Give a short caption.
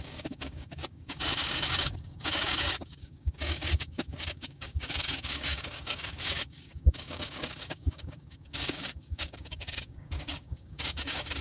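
Hand-sanding wood with sandpaper.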